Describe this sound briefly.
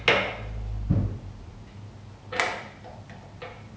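Steel parts of a double cardan driveshaft joint being handled at a bench vise: a few sharp metal clinks and knocks.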